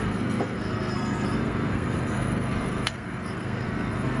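Heavy diesel engine running steadily at a low drone. A single sharp knock comes about three seconds in.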